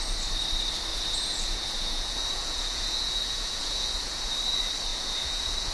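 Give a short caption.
Steady insect chorus, a continuous high trill that pulses slightly.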